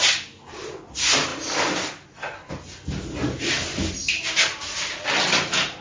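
Irregular rubbing and scraping handling noises, a series of short strokes with gaps between them.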